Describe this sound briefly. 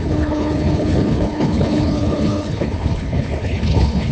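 Passenger train running with a heavy low rumble and wheel clatter.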